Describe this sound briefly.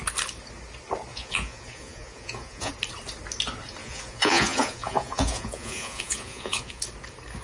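Close-miked chewing of breaded chicken strips, with many small wet mouth clicks and crunches of the breading.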